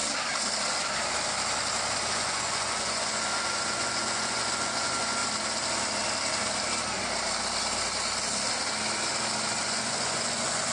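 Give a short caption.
Caterpillar 980B wheel loader's diesel engine starting and settling straight into a steady idle.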